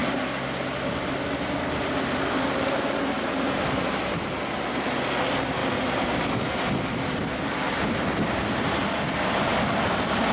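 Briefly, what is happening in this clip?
New Holland Boomer 41 compact tractor's diesel engine running as the tractor drives.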